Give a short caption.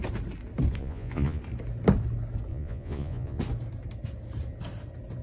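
Footfalls and knocks on an RV's fold-down entry steps and door as a person climbs in: about half a dozen irregular thumps and clicks over a faint low hum.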